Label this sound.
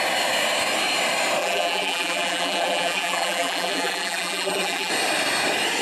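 vacuum cleaner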